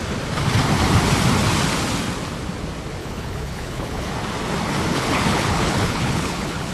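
Water sloshing and washing, a rushing noise that swells twice.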